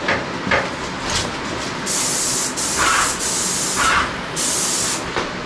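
Graco 390 airless paint sprayer's gun hissing as it sprays oil-based paint onto a hanging shelf, in a few passes with short breaks, from about one and a half seconds in until about a second before the end. Two short knocks come before the spraying starts.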